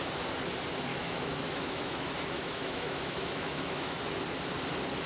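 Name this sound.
paddle steamer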